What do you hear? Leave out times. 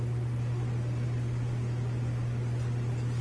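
Steady low hum with a soft hiss over it, like a running kitchen fan or appliance motor, unchanging throughout.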